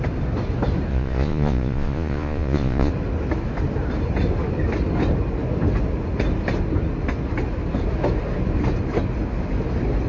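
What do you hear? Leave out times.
Puffing Billy's narrow-gauge carriages rolling along the track: a steady rumble and rattle, with the wheels clacking irregularly over the rail joints.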